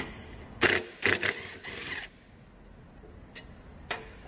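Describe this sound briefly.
Hand tools and small metal engine parts clicking and clattering during small-engine repair: scattered sharp knocks.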